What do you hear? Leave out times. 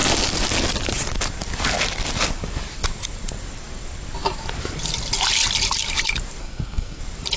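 Clear plastic zip-top bag crinkling and rustling as dehydrated spaghetti is shaken out of it into a stainless steel pot.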